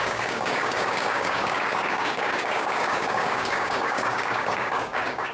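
Applause from many hands clapping, steady, fading out near the end.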